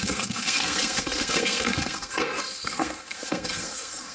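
Cardboard shipping box being opened by hand: its flaps scrape and the crinkled paper packing inside crackles in a dense run of rustles, quieter near the end.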